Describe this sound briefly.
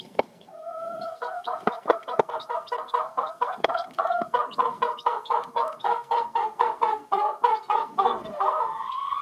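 Icelandic mother hen clucking to her newly hatched chicks in long runs of rapid clucks.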